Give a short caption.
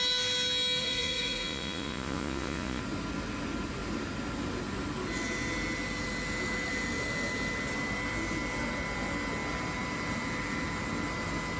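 Soukup Versa drilling and milling machine running steadily as it mills trickle-vent slots in a wooden casement window profile.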